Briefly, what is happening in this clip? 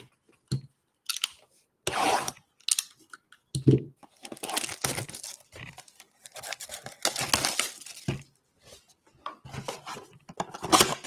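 Plastic shrink-wrap being torn and crinkled off a trading-card blaster box, its cardboard flaps pulled open and a card pack torn open, in irregular bursts of crinkling and tearing with short pauses between.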